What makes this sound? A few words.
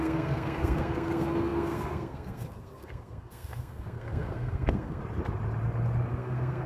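dump truck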